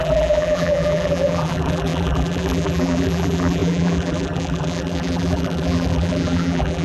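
Busy city street traffic: a steady hum of idling and slowly moving vehicle engines. A single pitched tone, a horn or siren, sounds for about the first second and a half, falling slightly in pitch.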